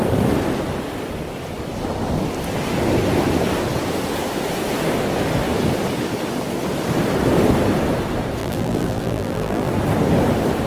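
Wind buffeting the camera microphone, with sea surf breaking on the beach behind it; the rushing noise swells and eases every few seconds.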